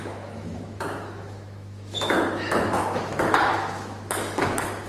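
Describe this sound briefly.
Table tennis rallies: the ball clicking in quick series off the paddles and the table, in two long bursts of play with pauses between points.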